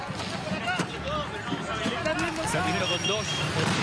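Street protest field audio: several voices shouting and calling over one another, with a single sharp knock about a second in.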